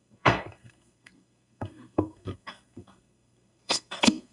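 Sharp knocks and taps as an upturned plastic Elmer's glue bottle is shaken and knocked against a plastic mixing bowl to get thick glue out. There is one knock about half a second in, a run of lighter taps in the middle, and a quick cluster of louder knocks near the end.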